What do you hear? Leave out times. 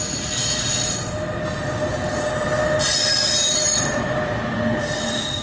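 Commuter train's steel wheels squealing against the rails as it pulls away.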